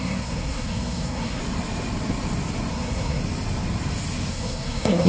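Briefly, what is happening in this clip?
Vegetables sizzling and hissing steadily in a hot wok over a gas burner.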